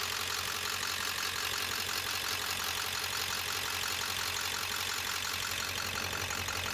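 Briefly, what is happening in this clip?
7.3 Power Stroke V8 turbo-diesel running with its Holset HX50 turbocharger, a fast steady diesel clatter with strong hiss.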